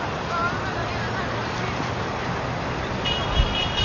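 Outdoor background of distant voices, then a referee's whistle blown once near the end, a steady shrill blast a little under a second long.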